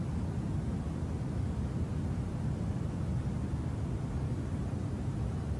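Continuous baby-soothing white noise: a steady, even rush with no breaks, most of its weight in the low end and thinning toward the high end.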